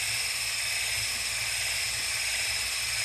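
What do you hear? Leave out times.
Electric hand blender with a whisk attachment whisking pancake batter.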